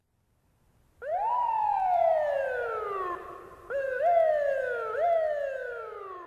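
Emergency vehicle siren wailing. About half a second in it jumps up in pitch and then slowly falls. It follows with a few shorter rise-and-fall sweeps and fades away near the end.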